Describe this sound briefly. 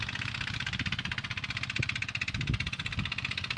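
A small engine running steadily at an even speed.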